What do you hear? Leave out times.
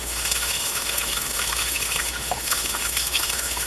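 Mountain valley stream flowing steadily, its water trickling and splashing without a break.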